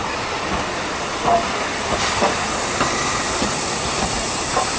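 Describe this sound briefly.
Steam tank engine (JNR Class C11) moving slowly, with a steady hiss of escaping steam and occasional knocks and clanks from the running gear and rails.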